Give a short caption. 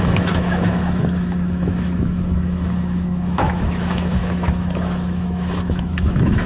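Semi truck's diesel engine idling with a steady low hum.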